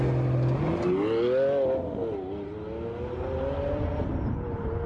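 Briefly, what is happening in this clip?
Lamborghini Aventador's V12 engine running loud at speed in a road tunnel.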